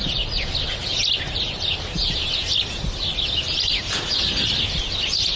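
Songbirds chirping, many short high calls overlapping in a continuous chorus.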